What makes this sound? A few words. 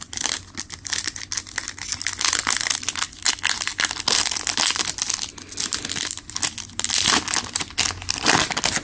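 card pack wrapper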